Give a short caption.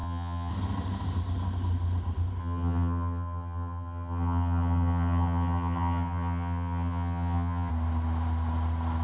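Boat motor running steadily at cruising speed.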